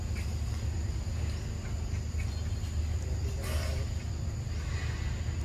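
Outdoor ambience: a steady low rumble with a constant high-pitched insect drone over it, and a brief higher sound about three and a half seconds in.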